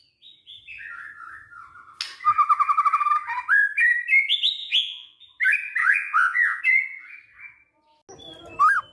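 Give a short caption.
A caged white-rumped shama singing.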